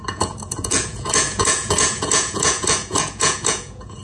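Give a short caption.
Walnut kernels being chopped on a cutting board.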